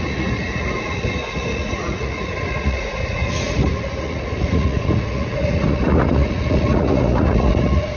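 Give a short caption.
LNER Azuma electric multiple unit passing slowly through the station with a steady whine.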